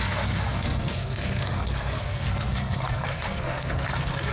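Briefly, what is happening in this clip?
A steady high-pitched insect chorus from the field, over a low rumble that swells and fades in uneven gusts.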